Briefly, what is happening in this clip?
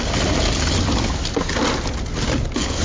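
Black plastic garbage bag rustling and crinkling as gloved hands rummage through it, with cardboard cereal and snack-bar boxes sliding and knocking against each other in irregular bursts.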